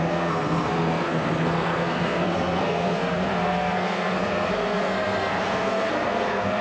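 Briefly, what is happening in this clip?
Several Wissota Mod 4 dirt-track race cars with four-cylinder engines running hard around the oval, their engine notes overlapping and rising and falling in pitch as the pack goes around.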